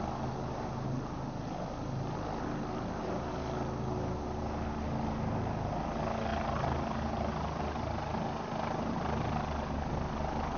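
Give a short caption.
MBB-Kawasaki BK 117 helicopter's main rotor beating and its engines running as it hovers in and lands.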